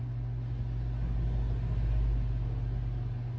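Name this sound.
aquarium pump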